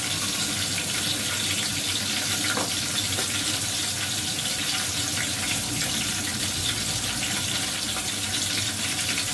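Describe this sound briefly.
Garlic and ginger sizzling steadily in hot oil in a pot on a gas burner, an even frying hiss.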